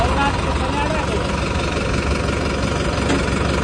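Diesel tractor engine idling steadily with a low, even rumble.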